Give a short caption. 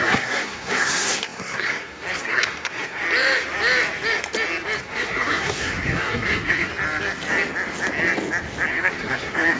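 A flock of waterfowl calling constantly, many short honking calls overlapping one another.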